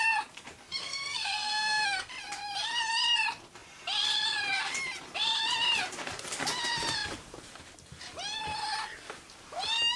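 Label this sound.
kitten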